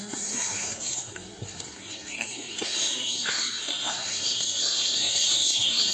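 Outdoor ambience of many small birds chirping, which grow denser and louder from about halfway through, over a faint steady low hum.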